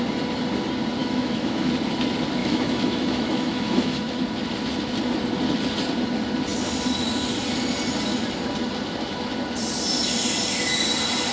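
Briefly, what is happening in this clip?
Indian Railways passenger coach rolling through a junction yard, heard from its open door. The wheels rumble steadily on the rails.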